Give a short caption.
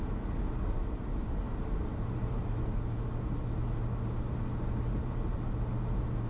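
Steady road noise heard from inside a moving car's cabin: tyres on the highway and the engine running at cruising speed.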